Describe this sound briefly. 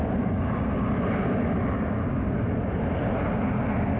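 SAS Airbus A330 twin-engine jet on its takeoff roll and lift-off, engines at takeoff thrust.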